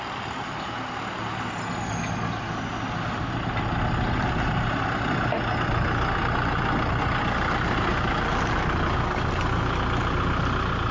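Kubota M6040SU tractor's four-cylinder diesel engine running steadily as it pulls a loaded trailer past, growing louder as it draws near. There is one sharp knock about halfway through.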